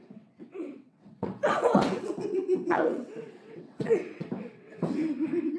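Loud laughter that breaks out about a second in and runs on in long stretches, after a few faint short sounds.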